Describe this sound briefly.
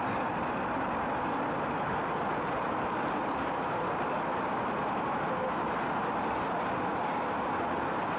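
Running noise of an MTR East Rail Line MLR electric train heard inside the passenger car while travelling between stations: a loud, steady, even noise that holds without rising or falling in pitch.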